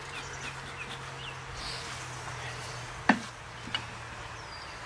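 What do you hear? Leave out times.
Honeybees buzzing around an open top bar hive as a steady hum.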